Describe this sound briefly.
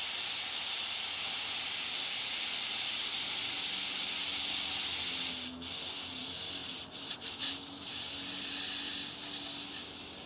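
Compressed nitrogen hissing steadily out of a loosened valve as the pressure-test charge bleeds off a mini-split heat pump's line set and indoor coil.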